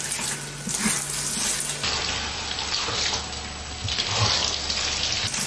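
Wet, mushy fried rice being stirred and scraped with a wooden spoon in a wok, a soft sizzling, squishing noise that marks the rice as soggy; a low steady hum runs underneath.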